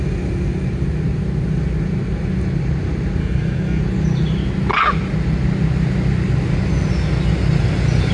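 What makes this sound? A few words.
vehicle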